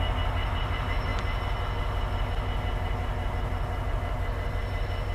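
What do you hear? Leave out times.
GB Railfreight Class 66 diesel locomotive 66719, with its EMD two-stroke V12 engine, running at low speed while hauling HYA hopper wagons: a steady low engine rumble with wheel and rail noise, and a thin steady high whine over it.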